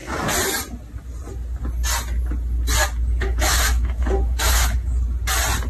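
Insecticide sprayer wand giving about six short hissing bursts of spray, each a fraction of a second long and spaced about a second apart, as residual bed-bug treatment is spot-applied into a dresser drawer's cracks and seams.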